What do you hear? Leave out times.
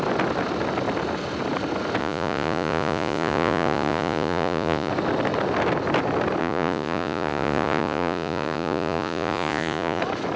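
Steady road and engine noise of a moving vehicle heard from inside, with wind rushing past the open window.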